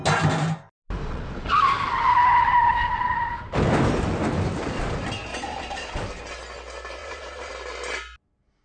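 Craftsman 16-gallon wet/dry shop vac dragged across a concrete floor by its hose, its casters scraping with a drawn-out squeal. About three and a half seconds in it topples over with a loud crash, followed by scraping and rattling that cuts off suddenly.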